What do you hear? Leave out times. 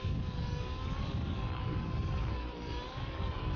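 Engine of a radio-controlled scale Zero model running in flight: a steady drone whose pitch wavers gently up and down as the plane manoeuvres.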